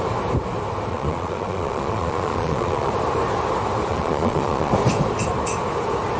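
Passenger train running, heard from inside the carriage: a steady noise of wheels on rail, with a few brief high-pitched sounds about five seconds in.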